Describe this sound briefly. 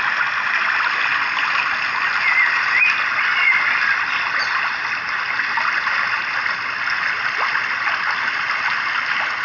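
Steady running water, like a stream flowing.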